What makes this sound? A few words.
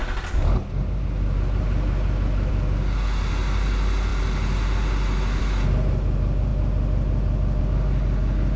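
diesel engine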